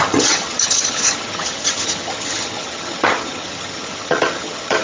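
Light handling noises of small objects being worked on a bench: a quick run of clicks, taps and rustles in the first couple of seconds, then a few scattered taps.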